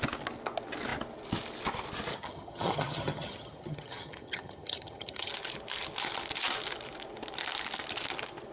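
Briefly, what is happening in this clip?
Foil trading-card pack wrappers being torn open and crumpled while a stack of cards is handled.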